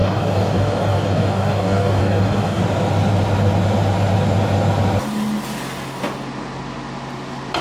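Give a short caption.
Powder coating gun spraying powder paint.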